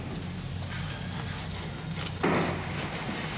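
A kitchen knife slicing through boiled beef tongue strikes the cutting board once about two-thirds of the way in, with a lighter tap near the end.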